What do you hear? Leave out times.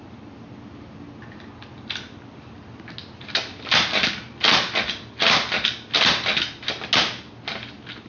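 A Lego pistol powered by spring and rubber band being worked by hand: sharp plastic clicks and snaps from its slide and firing mechanism.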